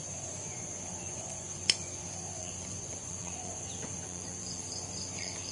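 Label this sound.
insects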